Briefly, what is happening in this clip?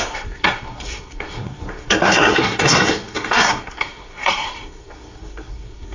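Homemade chain-reaction contraptions running: a string of sharp knocks, clatters and clinks as parts fall and strike one another.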